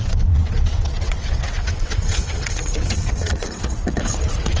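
Scattered sharp clicks and light rustling over a steady low wind rumble on an outdoor microphone, with a short stretch of hiss about halfway through.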